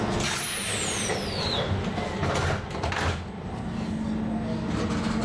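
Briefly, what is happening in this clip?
Tram sounds.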